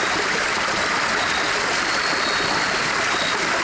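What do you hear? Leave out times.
Shrimp deep-frying in oil in a wok over a wood fire: a loud, steady sizzle.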